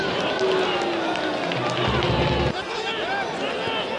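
A single sharp thump of the football being struck at the start, followed by men shouting and cheering from the players and a small stadium crowd, loudest in the first three seconds.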